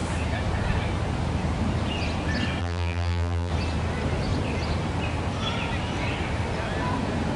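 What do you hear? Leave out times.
Open-air field ambience: a steady low rumble with faint, scattered short high calls from a distance.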